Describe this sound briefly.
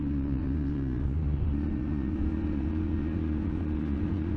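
2023 Yamaha Ténéré 700's parallel-twin engine through an Arrow slip-on exhaust, heard from the rider's seat on the move. It holds a steady note.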